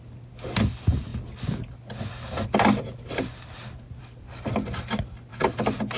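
Fingers and a wire pin terminal rubbing and scraping against a plastic multi-pin connector as the terminal is pushed into its cavity, with a scatter of faint scrapes and small clicks, the loudest a little under three seconds in.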